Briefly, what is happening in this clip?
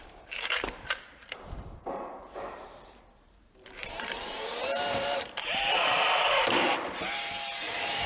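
Cordless drill boring holes for the rivets of the snowmobile bumper's hood-mount bracket.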